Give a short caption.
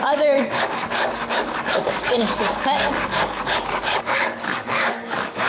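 Western brass-backed backsaw crosscutting a wooden board by hand, the teeth rasping through the wood in a fast, even rhythm of strokes.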